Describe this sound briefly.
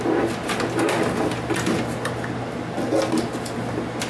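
Hands working on a laptop's plastic case and display hinge with a small screwdriver: scattered clicks, taps and scrapes.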